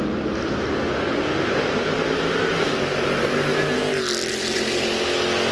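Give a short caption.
A car engine revving hard and continuously, its pitch climbing and falling over and over with several sudden drops as the revs are cut and built again.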